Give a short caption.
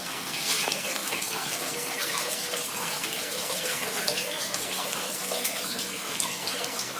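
Water running steadily in a caiman crocodile tank, an even splashing trickle.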